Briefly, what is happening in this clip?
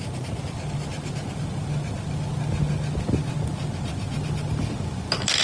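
Colored pencil shading on sketchbook paper: quick, faint back-and-forth scratching strokes over a low steady hum.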